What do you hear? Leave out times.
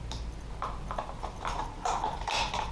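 Sharp plastic clicks and taps as a crankbait lure with treble hooks is handled and fitted back into its hard plastic package.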